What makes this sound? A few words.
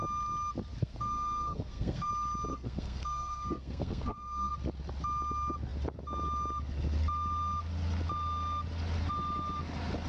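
reverse alarm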